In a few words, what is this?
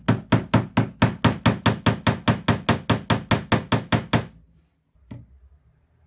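mallet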